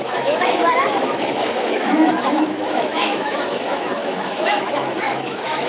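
Indistinct chatter of many voices talking at once, with no single clear speaker.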